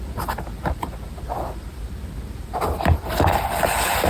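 Cardboard retail boxes being handled on a table: faint rustling and light taps, then, about three seconds in, a cluster of louder knocks and scraping as a box is moved and set down and the other picked up.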